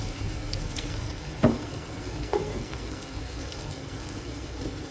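Chopped onion sizzling steadily in hot oil in a nonstick wok, with two light knocks, one about one and a half seconds in and one near the middle.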